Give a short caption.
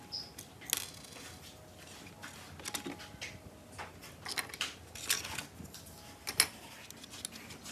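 Small screws being turned with a screwdriver and hard plastic parts of a toy RC car body handled on a table: scattered sharp clicks, taps and knocks.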